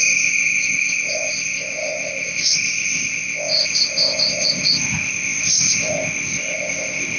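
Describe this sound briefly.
Night insect chorus: crickets keep up a steady high drone.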